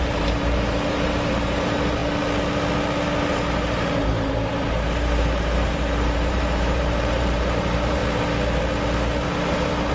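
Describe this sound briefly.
Four-cylinder turbo diesel engine running steadily.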